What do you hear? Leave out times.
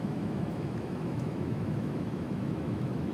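Jet airliner cabin noise in flight: the steady low rush of engines and airflow heard from inside the cabin, with a few faint clicks.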